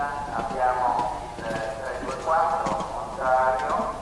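A horse's hoofbeats on a sand arena as it lands over a jump and canters away, a few dull knocks, with a voice talking loudly over it.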